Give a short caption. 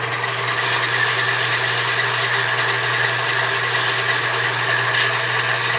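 Wood lathe running with a steady motor hum while a small spinning wooden ornament piece is sanded and worked by hand, giving a scratchy hiss over the hum.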